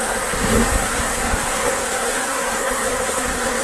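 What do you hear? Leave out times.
Honey bees buzzing in a steady hum around an open hive box whose comb frames are being handled. Several louder low rumbles come and go.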